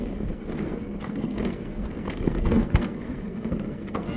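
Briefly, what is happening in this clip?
Electric mountain bike climbing a dirt trail: tyres rolling over dirt and rock.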